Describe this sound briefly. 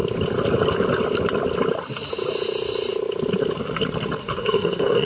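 Scuba diver breathing through a regulator underwater, muffled through the camera housing.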